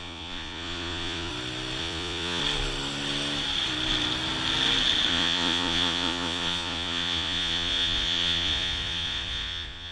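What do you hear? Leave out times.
Kawasaki KLX125's single-cylinder four-stroke engine out on the road, its pitch climbing and dropping again and again as the rider accelerates, shifts and rolls off the throttle.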